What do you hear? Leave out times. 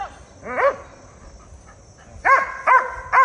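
Dog barking.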